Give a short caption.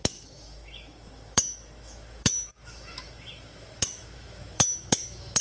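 Heavy hammer striking steel parts of a power steering rack during a rebuild: about ten sharp metal-on-metal knocks, each with a brief high ring.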